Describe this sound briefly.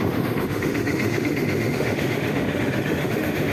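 Engine of a portable drum concrete mixer running steadily, with a fast, even pulse.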